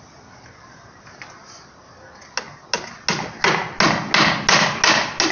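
Hammer blows, about a dozen evenly paced strikes at roughly three a second, starting about two and a half seconds in, each with a short ring, the last few lighter.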